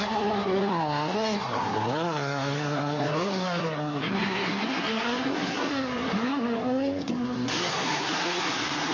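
Drift car engines revving up and down through drifts, with tyre squeal and hiss from the sliding rear tyres. The sound cuts abruptly from one car to another about four and seven and a half seconds in.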